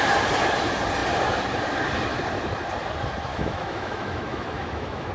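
Long Island Rail Road electric commuter train running past and pulling away, its rumble fading steadily as it recedes into the distance.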